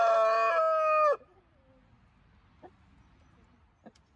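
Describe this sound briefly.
Brahma rooster crowing several times.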